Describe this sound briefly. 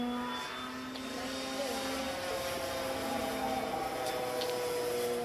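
Sebart Katana radio-controlled model aerobatic airplane flying overhead, its motor and propeller giving a steady drone whose pitch shifts a little as it manoeuvres.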